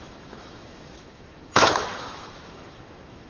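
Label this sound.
shotgun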